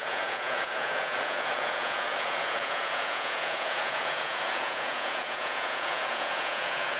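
Several electric model trains running on metal track close by, making a loud, steady rolling and whirring noise from wheels on rail and their motors.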